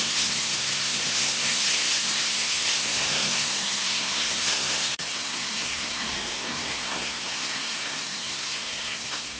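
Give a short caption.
Chopped leeks frying in hot oil in a nonstick frying pan: a steady sizzle that starts suddenly as they go into the pan.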